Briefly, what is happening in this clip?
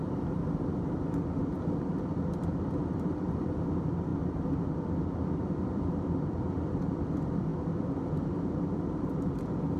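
Steady cabin noise of an Airbus A321-231 in flight, heard at a window seat: the drone of its IAE V2500 turbofans and rushing air, with a low hum and a few steady tones.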